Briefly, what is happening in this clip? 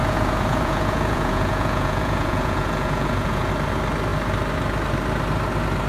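Diesel engine of a 2001 Pierce Dash fire pumper idling steadily.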